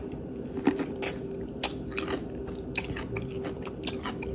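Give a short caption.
Close-miked crunching and chewing of a whole baby dill pickle: irregular sharp crunches as it is bitten and chewed, over a steady faint hum.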